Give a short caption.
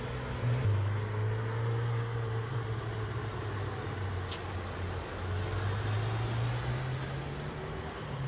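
Supercar engines in city traffic. First a low, steady engine note as a Ferrari moves off.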